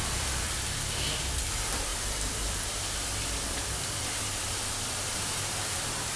building site, cologne - building site, cologne, dreikoenigenstr
recorded june 4, 2008. project: "hasenbrot - a private sound diary".